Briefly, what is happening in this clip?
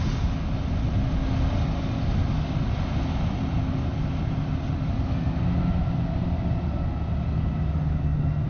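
Heavy diesel harvest machinery running steadily: a constant engine drone.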